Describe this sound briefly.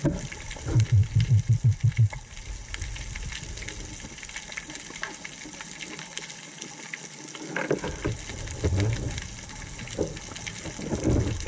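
Underwater sound through an action camera's waterproof housing on a speargun during a freedive.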